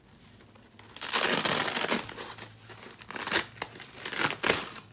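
A fabric tote's removable padded dividers handled and pulled loose: a rustling, tearing rasp of cloth lasting about a second, then two shorter rasps.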